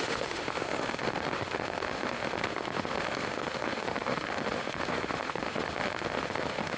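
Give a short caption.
Heavy rain falling on a tent: a dense, irregular patter of drops that holds steady throughout.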